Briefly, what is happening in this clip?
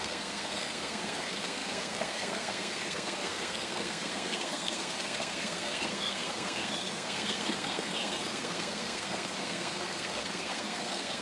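Shallow rocky stream running steadily over stones, a continuous rushing and trickling of water, with short high bird chirps a few times.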